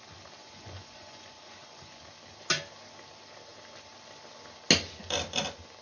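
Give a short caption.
A metal spoon clinking against a stainless steel pot while pork and vegetables are stirred.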